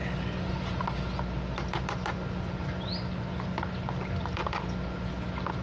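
Irregular sharp ticks and small drips as water runs off a hand net into a plastic tub of freshly strained pond water, with one short rising chirp about three seconds in.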